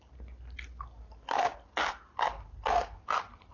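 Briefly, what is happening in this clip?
Close-miked crunchy chewing of a mouthful of raw jengkol beans.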